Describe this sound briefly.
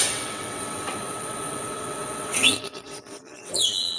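Brusa FIL 30 wood threading machine running with a steady whine.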